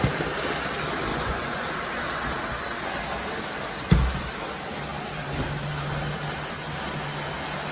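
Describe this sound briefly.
O scale model train running around three-rail track: a steady whir and rumble of the locomotive's motor and wheels on the rails, with a low hum that comes and goes.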